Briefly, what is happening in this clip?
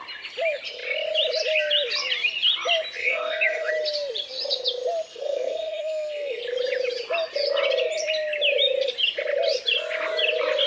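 Woodland birdsong.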